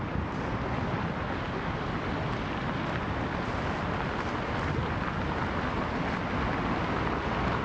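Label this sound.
traffic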